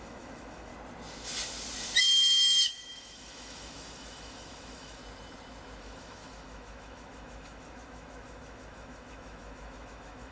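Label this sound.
diesel train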